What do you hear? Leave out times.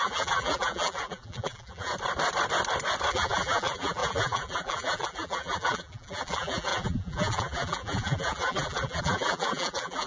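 Small hand saw cutting a dead black spruce stem low to the ground, in rapid back-and-forth strokes with a few short pauses. The wood is wet from the thawing, swampy ground, and the saw binds a bit in it.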